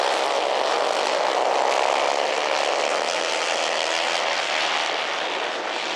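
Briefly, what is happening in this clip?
Several 150 cc Kayak-class racing kart engines buzzing together, their pitches rising and falling as the karts accelerate and lift off through the corners.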